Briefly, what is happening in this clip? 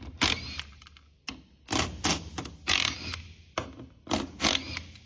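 Cordless impact wrench hammering in several short bursts as it spins out the four bolts that hold the plastic fan blade to the fan clutch.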